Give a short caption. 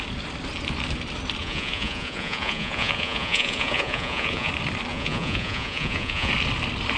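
Mountain bike rolling along a dirt singletrack: a continuous rumble and crunch of tyres and bike rattle, with a few sharp clicks.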